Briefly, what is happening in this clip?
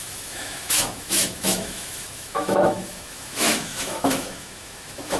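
Handling knocks and scrapes of a steel square being set against the freshly sawn end of a pine 4x6 beam on a wooden bench: a string of separate bumps and rubs.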